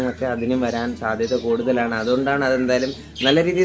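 A man talking in Malayalam, with domestic pigeons cooing in the background.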